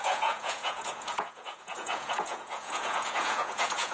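A man laughing breathlessly in quick wheezing gasps, with one sharp click about one and a half seconds in.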